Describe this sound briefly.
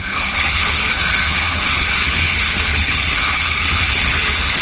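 Honda CR80 two-stroke single-cylinder engine on a shifter kart, heard from onboard, revving up and down as the kart runs through the bends.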